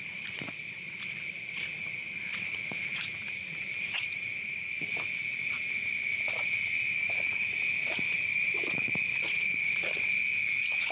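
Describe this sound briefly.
Night chorus of frogs and insects.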